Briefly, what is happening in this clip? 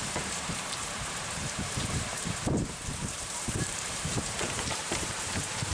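Heavy rain pouring steadily in a spring thunderstorm, a dense even hiss of drops on ground and foliage, with a few short low thumps.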